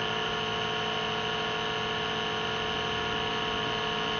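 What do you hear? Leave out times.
Handheld electric vacuum pump running steadily on a coffee dripper, a constant whir, pulling a vacuum over the grounds during the bloom.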